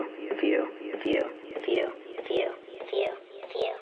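A short, telephone-thin vocal snippet looped about every two-thirds of a second like a stutter, fading out steadily, with a few faint clicks among the repeats: a chopped voice sample closing out a hip-hop beat.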